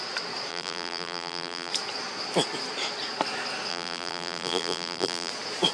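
Steady high-pitched drone of a forest insect chorus. From about two seconds in it is broken by scattered short, sharp clicks and knocks.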